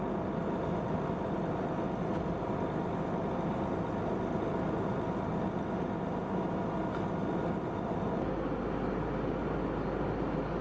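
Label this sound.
fire engine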